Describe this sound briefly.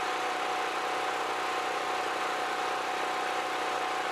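Portable generator engine running loudly and steadily, with a constant hum and a steady whine.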